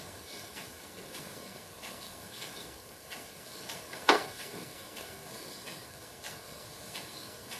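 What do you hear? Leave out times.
Stylus ticking and tapping on the plastic surface of an XV-T33F pen tablet.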